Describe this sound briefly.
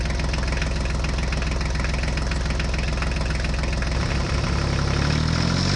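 An engine idling steadily.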